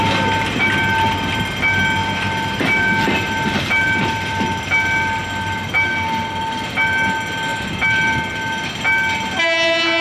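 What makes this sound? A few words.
train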